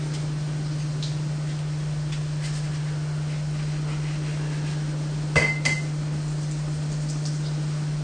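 A steady low hum, with two quick clinks about five and a half seconds in, from a paintbrush knocking against the painter's palette.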